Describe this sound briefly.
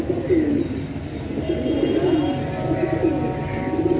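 Domestic pigeons cooing, one rolling coo after another with little pause between them.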